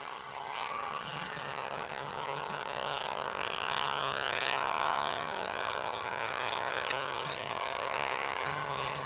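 Radio-controlled model airplane engine running steadily, its pitch wavering slightly.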